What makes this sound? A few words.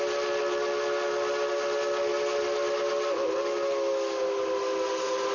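steam locomotive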